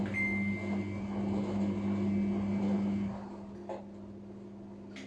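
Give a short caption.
Samsung front-loading washing machine in its wash cycle.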